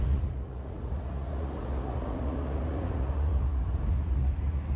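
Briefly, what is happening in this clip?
Car driving on a city road: a steady low rumble of engine and tyre noise with a hiss of wind and road above it.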